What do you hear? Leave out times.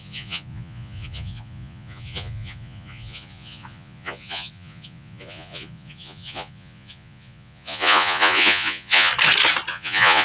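Paper and plastic packaging being handled.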